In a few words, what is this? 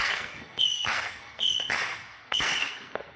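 fireworks battery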